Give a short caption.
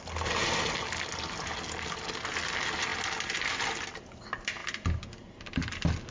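Soaked pinto beans pouring out of a plastic bowl into a pot of boiling water.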